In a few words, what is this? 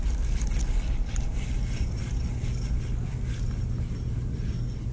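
microphone buffeting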